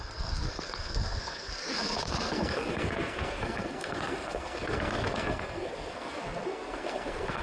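Sea water lapping and splashing at the shore, with clusters of sharp crackles about one and a half and four and a half seconds in.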